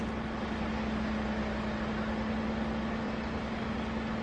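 Fire truck's engine running steadily: a constant hum over an even rumble.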